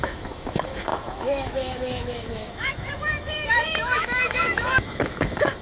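Cricket field sound from the stump microphone: a sharp crack of bat on ball about half a second in, then players' calls and shouts from the field, and a quick run of sharp knocks near the end.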